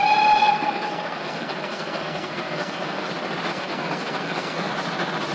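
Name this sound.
steam locomotive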